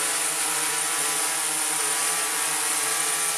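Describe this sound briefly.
Electric motors and propellers of a small multirotor toy copter buzzing steadily in flight, the pitch wavering slightly.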